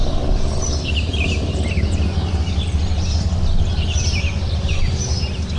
CILAOS centre - 20181101 0827-CILAOS ambiance sonore du au tourisme
Le problème c'est que c'est intermittent durant 5 à 7h de temps tout de même, plutôt que regroupé durant une tranche horaire limitée: attendre que ça passe signifie renoncer à la matinée entière et le calme durable ne revient jamais vraiment avant qu'il fasse couvert.
Cette ambiance sonore provoque un cumul de dégâts sur la nature et la société:
1: ça empêche les oiseaux endémiques de communiquer et défendre convenablement leur territoire en forêt face à une concurrence, en particulier avec le merle-maurice mieux adapté qu'eux au bruit: cet avantage ainsi donné au merle-maurice aide encore un peu plus les plantes envahissantes qui mettent en danger la forêt primaire.
2: ça induit un tourisme agressif et saccageur qui se ressent au sentier botanique. En présence d'un tel vacarme personne n'a idée de calmer des enfants qui crient ou d'écouter les oiseaux: le matin les familles avec enfants font beaucoup plus de dégâts car la nature n'est qu'un défouloir et rien d'autre.